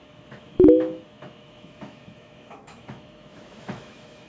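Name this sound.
bed motor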